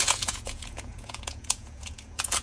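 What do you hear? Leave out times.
Crinkling plastic zip bags of diamond-painting drills, with light clicks and rattles from small plastic bead bottles being handled as the drills are transferred into them.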